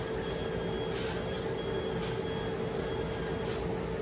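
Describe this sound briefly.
A machine used to cut acrylic sheet, running with a steady hum.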